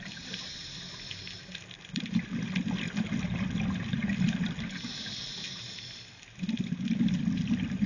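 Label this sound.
scuba regulator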